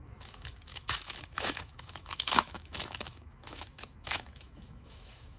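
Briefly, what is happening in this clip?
Foil wrapper of a Topps baseball card hobby pack being torn open and crinkled by hand.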